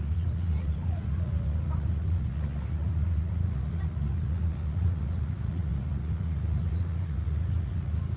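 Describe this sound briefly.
A passenger ship's engine running with a steady low drone as the boat gets under way, heard from the open deck.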